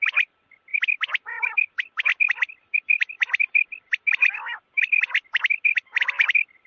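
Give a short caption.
Quail calling.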